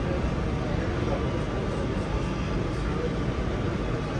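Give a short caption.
Steady low rumble and hum inside an R211A subway car standing at a station with its doors open, with no sudden events.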